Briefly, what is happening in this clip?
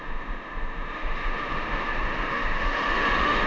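Surf washing over a rocky reef and wind buffeting the microphone, with a thin steady tone underneath.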